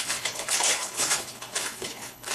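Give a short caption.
Foil wrapper of a Panini Mosaic trading-card pack crinkling and tearing as it is ripped open by hand, a run of irregular crackles.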